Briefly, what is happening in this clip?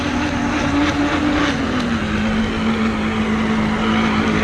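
Radio-controlled model boat's motor running as the boat speeds across the water.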